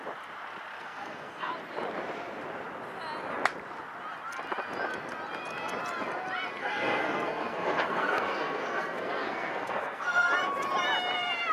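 A single starting pistol shot about three seconds in, over spectators' chatter; after it, spectators' shouting and cheering build and grow louder as the sprint goes on.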